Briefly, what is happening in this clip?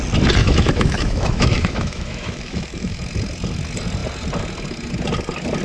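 Mountain bike riding down a dirt singletrack, heard from a handlebar-mounted camera: a loud, dense rumble of tyres on dirt and the bike rattling over bumps, with wind on the microphone.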